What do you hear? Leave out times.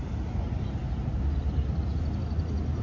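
Steady low rumble of road traffic.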